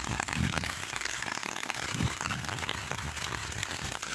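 Heavy rain falling steadily, with a dense crackle of drops pattering on an umbrella held close overhead.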